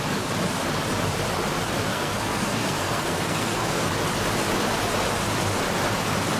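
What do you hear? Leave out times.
Nile River white water rushing through rapids below Murchison Falls.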